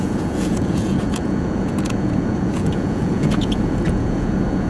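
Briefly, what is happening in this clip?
Steady rumble of slow-moving highway traffic, semi-trucks and cars close by, with a few faint clicks here and there.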